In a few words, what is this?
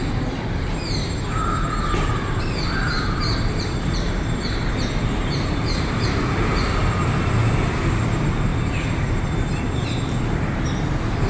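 crow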